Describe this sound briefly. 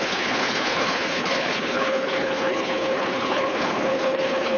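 Automatic car wash dryer blowers running: a steady rush of air with a constant high whine.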